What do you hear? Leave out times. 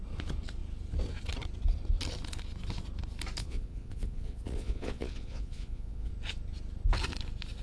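Trading card packs and cards being handled on a table: a foil wrapper tearing and crinkling, cards rustling, and a few sharp taps.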